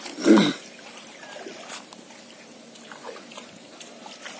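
A person's short call about half a second in, then faint trickling of pond water.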